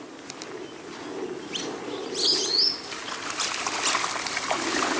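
A flock of birds rising off a pond: a burst of high, gliding chirps about halfway through, followed by a dense flutter of wingbeats.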